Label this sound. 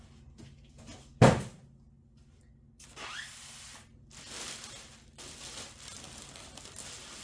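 plastic bag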